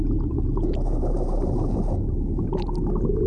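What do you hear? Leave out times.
Muffled underwater rumble and gurgling of water around a submerged camera, steady throughout.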